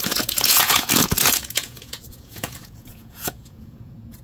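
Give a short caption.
Foil wrapper of a Pokémon card booster pack being torn open and crinkled by hand.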